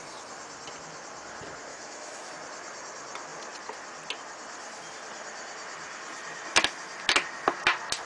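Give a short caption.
A plastic bottle of cooking oil handled and poured into a small metal measuring cup.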